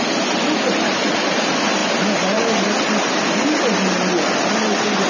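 Waterfall pouring down a rock face into a pool: a steady rush of falling water. A faint voice comes through in the middle.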